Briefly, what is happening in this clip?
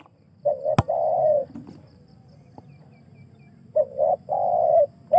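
A dove cooing: low, short, arched coos repeated in clusters of two or three.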